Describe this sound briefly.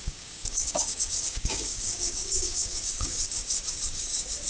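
Scrubbing muddy flux residue off an iPhone logic board with alcohol.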